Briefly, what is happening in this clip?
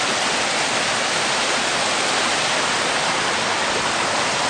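Rocky mountain stream flowing over boulders in small cascades: a steady, even rush of water.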